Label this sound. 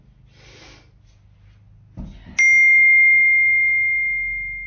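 breathing and bell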